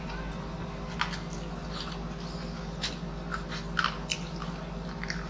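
Close-miked eating sounds: two people chewing rice and crispy fried pork, with scattered short crunches and mouth smacks over a steady low hum.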